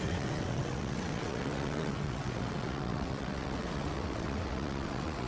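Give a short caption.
Road traffic.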